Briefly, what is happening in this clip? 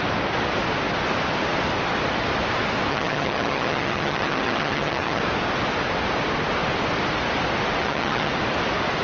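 Steady, even hiss of noise at a constant level, with no other sound in it.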